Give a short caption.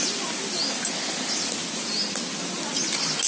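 About a dozen sharp, irregular clicks and taps as a steel spoon cuts into peeled hard-boiled eggs and knocks against the rim of a stainless steel bowl.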